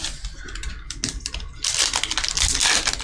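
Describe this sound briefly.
Trading-card packaging being torn open and crinkled: a card box's pull strip and foil card packs ripped and rustled by hand, in irregular sharp rips and crinkles.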